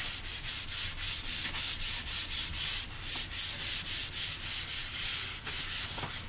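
Whiteboard eraser scrubbed back and forth across a whiteboard, a rhythmic rubbing hiss of about three strokes a second that dies away near the end.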